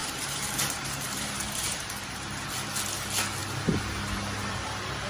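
Steady low background hum, with a few light clicks and rustles from plastic-packed bangles being handled.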